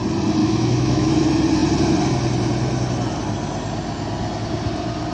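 City bus passing close and driving away: a steady drive hum with tyre hiss, loudest about one and a half seconds in, then fading as the bus pulls into the distance.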